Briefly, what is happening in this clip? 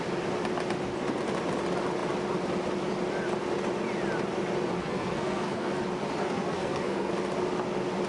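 Steady drone of a passenger ferry under way, heard inside its cabin.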